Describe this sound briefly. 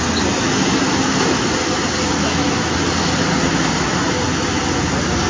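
Caterpillar 320D L long-reach excavator's diesel engine running steadily under load while the boom lowers and the bucket digs into the canal bed.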